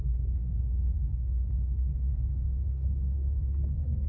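Steady low rumble of a car's engine and road noise as picked up inside the cabin by a dash camera, while the car drives onto a roundabout.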